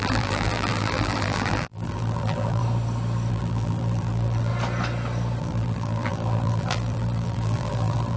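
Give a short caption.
Diesel engine of a JCB 3DX backhoe loader running while it digs and loads sand.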